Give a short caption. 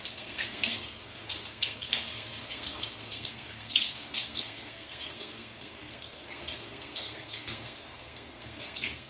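Shower water running.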